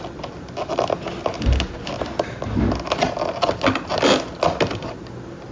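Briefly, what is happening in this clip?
Hands working a cardboard panel with brass paper fasteners.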